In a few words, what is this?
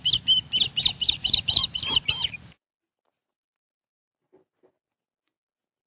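animal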